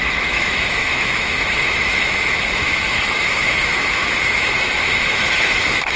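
Steady rush of water pumped over a FlowRider-style standing sheet wave, with one sharp click about five and a half seconds in.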